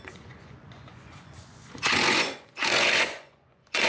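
Cordless electric impact gun hammering in three short bursts, the first two about two seconds in and the last near the end, as it runs a nut down on a Honda ADV 150 scooter's CVT pulley.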